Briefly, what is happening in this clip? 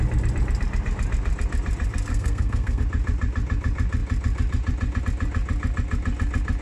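Vintage tractor engine running close by with a steady, even chugging beat as the tractor drives slowly in and past.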